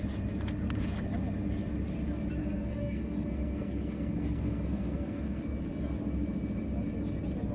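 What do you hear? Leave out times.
Steady low rumble of a Thalys TGV high-speed train running at speed, heard inside the passenger car, with passengers talking in the background.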